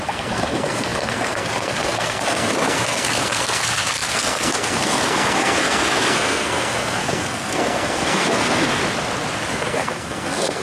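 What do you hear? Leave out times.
Water splashing and sloshing as dogs wade and swim through shallow water, over a steady wash of water along the shore.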